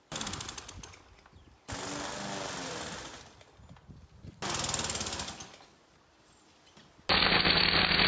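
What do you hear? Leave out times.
Petrol garden machines running in a series of short clipped bursts.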